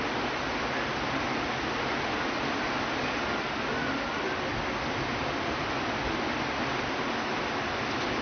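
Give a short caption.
Rain falling, a loud steady hiss.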